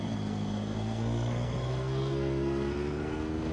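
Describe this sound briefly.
Pit bike engine running hard on a lap, its pitch climbing in steps through the gear changes.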